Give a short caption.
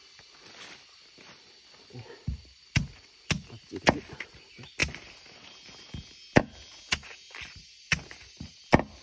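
A knife chopping at a freshly dug sweet bamboo shoot, trimming it.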